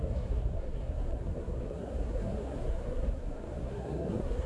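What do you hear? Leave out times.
Wind buffeting the microphone: a loud, steady low rumble.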